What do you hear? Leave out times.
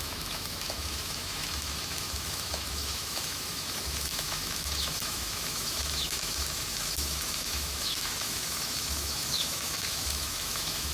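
An egg frying in oil in a non-stick pan on a portable gas camp stove: a soft, steady sizzle with scattered small pops and crackles.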